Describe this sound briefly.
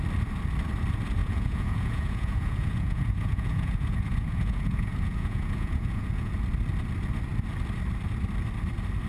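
Cruiser motorcycle running steadily at road speed, with heavy wind noise rumbling on the handlebar-mounted microphone.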